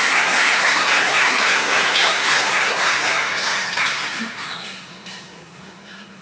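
A small audience clapping, the applause dying away about four and a half seconds in.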